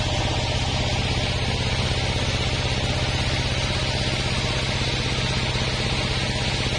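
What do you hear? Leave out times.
Band sawmill running with a steady machine drone and the hiss of the blade sawing waru wood.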